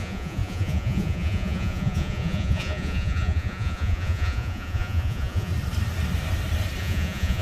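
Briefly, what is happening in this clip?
Rake of West Coast Railways passenger coaches rolling past at close range.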